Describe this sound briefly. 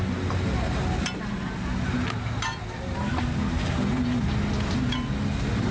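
Metal spatula tapping and scraping on a flat iron roti griddle as a roti is pressed flat, giving irregular sharp clicks, over a steady low street rumble.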